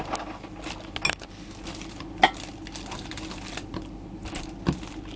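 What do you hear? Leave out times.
Knife cutting raw chicken breasts into chunks on a chopping board: scattered, irregular clicks and taps of the blade on the board, with some crinkling of plastic.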